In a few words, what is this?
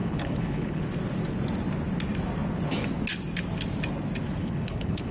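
milling machine handle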